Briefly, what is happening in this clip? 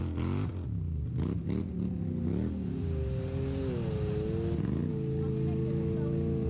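Polaris RZR side-by-side's engine revving in repeated rising and falling surges as its tyres spin and churn through deep mud.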